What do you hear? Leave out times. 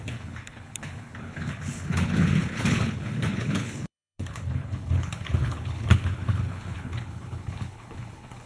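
Plastic toy tram rolling across a hard floor, its wheels and drive rumbling and whirring.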